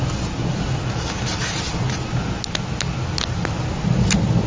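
A steady low rumble, with a quick cluster of about six sharp clicks a little past the middle.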